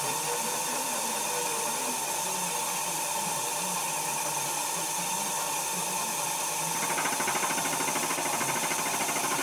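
Milling machine spindle running with the air line blowing a steady hiss. About six and a half seconds in, the milling cutter bites into the steel plate and a rapid rhythmic cutting chatter starts as it skims off the mill scale.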